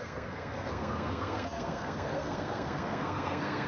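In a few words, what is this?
tram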